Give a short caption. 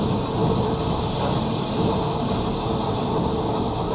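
Steady low rumble of a dark-ride car running along its track, with a faint constant hum over it.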